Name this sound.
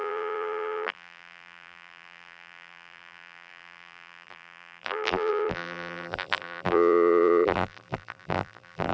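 telephone ringback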